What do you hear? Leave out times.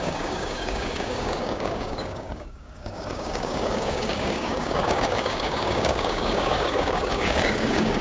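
Model garden-railway train running along its track, heard close up from on board as a continuous rattle and rumble of wheels and running gear on the rails.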